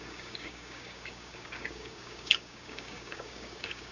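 A person chewing a mouthful of pizza, close to the microphone: soft wet mouth sounds and small clicks, with one sharper click about two-thirds of the way through, over a low steady hum.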